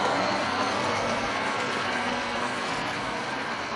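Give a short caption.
Scania K420IB coach's diesel engine running as the bus pulls away and drives past.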